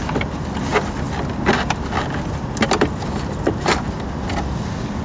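Battery packs being fitted by hand into the plastic hull compartment of a Traxxas Spartan RC speed boat: scattered clicks, knocks and rustling, with a few sharper clicks, over a steady low background rumble.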